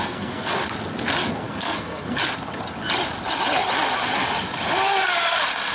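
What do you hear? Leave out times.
Fast-electric RC rigger boat running at speed on open water: a thin, steady high motor whine over a steady rushing noise.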